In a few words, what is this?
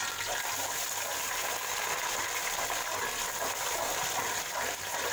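frying food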